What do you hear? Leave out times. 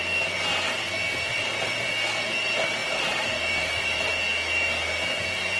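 Electric hand mixer running steadily, its beaters whisking pumpkin pie filling in a metal mixing bowl.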